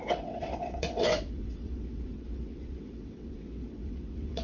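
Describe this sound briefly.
Metal spoon scraping and clinking inside a tin can as canned pumpkin purée is dug out into a bowl.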